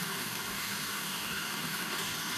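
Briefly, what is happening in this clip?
Electric grinder running, its blade milling seeds and grain into a fine powder, a steady loud motor whir with grinding noise.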